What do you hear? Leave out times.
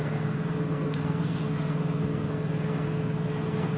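Work boat's engine running with a steady low hum, its pitch and level changing abruptly a few times between shots. Faint crew voices come through at times.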